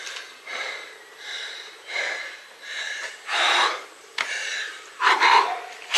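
A man breathing hard from exercise: quick, heavy breaths a little under a second apart, with two louder gasps in the middle.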